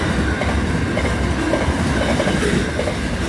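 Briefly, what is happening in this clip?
Intermodal container freight trains rolling past at speed.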